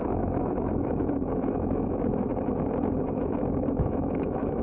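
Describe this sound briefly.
Wind rushing over the microphone of a bicycle-mounted camera while riding, with steady road rumble.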